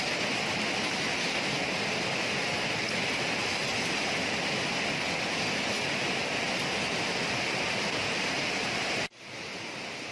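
Steady rushing of a stream flowing over rocks, with a few faint ticks; near the end it drops abruptly to a quieter hiss.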